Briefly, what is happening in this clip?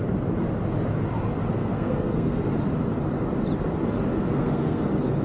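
Jet engines of a Jetstar Airbus A320-family airliner running steadily as it rolls along the runway, a continuous low rumble with no change in loudness.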